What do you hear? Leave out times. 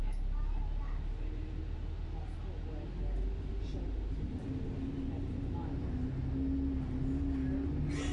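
Double-decker bus diesel engine heard from the upper deck.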